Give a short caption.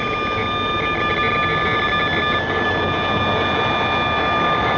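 Acoustimeter RF meter's speaker sounding the cell tower's signals: several steady high tones, some of them stuttering in a fast pulse.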